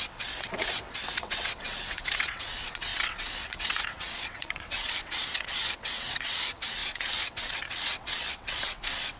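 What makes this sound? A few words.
spray can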